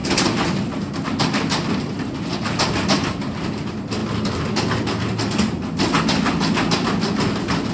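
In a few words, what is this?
truck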